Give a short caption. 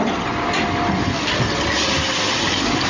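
Large wheel loader at work: its diesel engine running under load with a steady whine, and rubble clattering as it pours from the raised bucket.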